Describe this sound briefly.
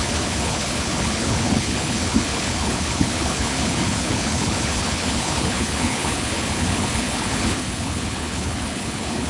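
Steady rushing roar of water falling at Badaghagra waterfall.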